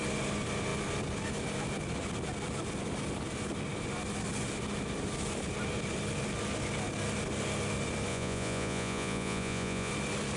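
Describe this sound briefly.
Motorboat engine running steadily at a constant speed, over a continuous rushing hiss.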